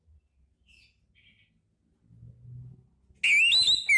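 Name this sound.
thrush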